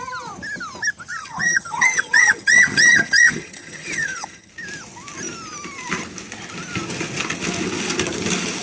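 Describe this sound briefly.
Rat terrier puppies whimpering and yelping.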